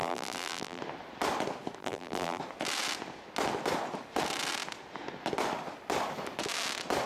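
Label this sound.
fireworks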